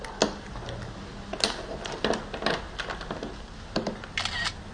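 Scattered light clicks and taps, a few at a time, with a sharper, slightly longer click about four and a half seconds in.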